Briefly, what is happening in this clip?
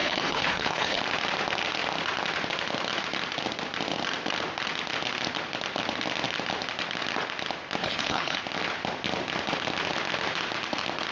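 A long string of firecrackers going off on the ground.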